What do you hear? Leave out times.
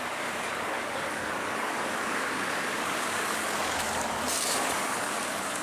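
Steady rushing of the Aisne river in flood: fast, high, muddy water swirling past the quay wall.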